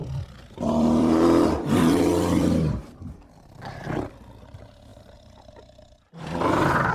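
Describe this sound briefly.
Black bear growling and roaring.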